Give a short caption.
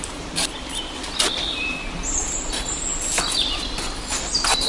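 Birds chirping in short, scattered calls, with irregular sharp taps of a knife on a wooden cutting board as raw chicken breast is cut into pieces.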